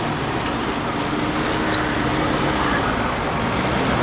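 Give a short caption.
SUV engines running and revving on sand.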